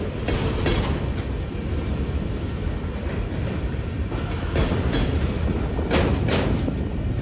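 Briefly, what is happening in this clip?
Freight train of container flatcars loaded with trash containers rolling past close by.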